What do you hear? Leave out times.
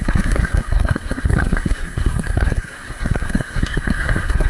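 Mountain bike rolling over a loose gravel road, picked up by a handlebar-mounted camera: a steady rumble of tyres on stones with constant rattling and jolts through the frame.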